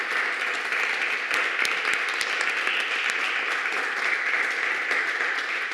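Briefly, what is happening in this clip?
Small audience applauding.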